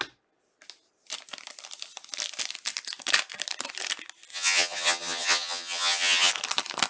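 Clear plastic card sleeves and a trading card being handled, crinkling and crackling in quick irregular bursts. It starts about a second in and gets louder past the middle.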